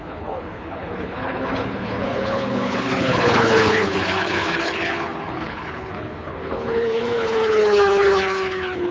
Castle Donington, UK - British Motorcycle Grand Prix 2003 ... moto grandprix ...
Race ... part one ...Starkeys ... Donington Park ... mixture off 990cc four stroke and 500cc two strokes ...